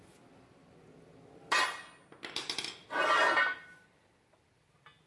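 Steel angle iron handled against metal and concrete: one sharp ringing clang, a few light metallic clinks, then a short scrape of steel sliding into place.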